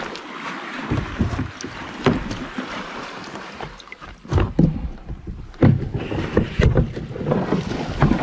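Fishing kayak moving on the water: splashing and water noise with irregular knocks, several sharp ones in the second half.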